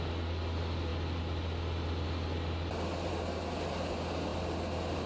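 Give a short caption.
Robin DR400 light aircraft's piston engine and propeller droning steadily in cruise, heard from inside the cockpit. The tone changes abruptly several times.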